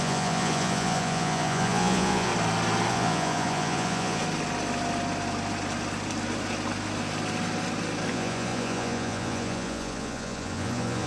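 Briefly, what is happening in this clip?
Diesel engines of small Kubota tractors running.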